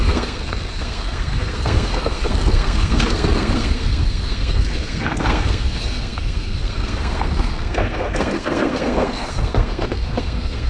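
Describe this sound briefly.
Mountain bike riding down rough dirt singletrack: tyres rolling over stones and ground, with a steady clatter of small knocks and rattles from the bike. Wind rumbles on the microphone throughout.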